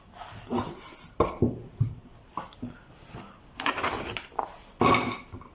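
Carrot slices being scooped up by hand off a plastic chopping board and dropped into a pan: a string of irregular light knocks and clatters, the loudest about four and a half seconds in.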